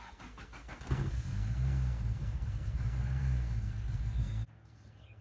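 A Honda B20 VTEC four-cylinder engine is cranked by the starter for about a second, catches and runs loudly and steadily, then cuts off suddenly near the end. It is started just after an oil change to circulate the fresh oil through the engine and the new filter.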